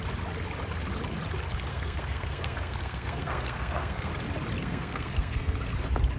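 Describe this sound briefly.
A small brook trickling over stones.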